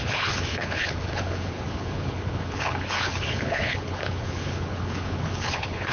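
Pages of a thick photo book being turned by hand, the paper swishing and rustling in several short bursts as the leaves are lifted and flipped over.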